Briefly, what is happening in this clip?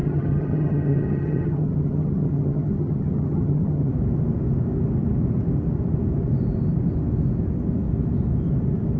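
Steady airliner cabin noise on the approach to landing: a constant low rush of airflow and engines.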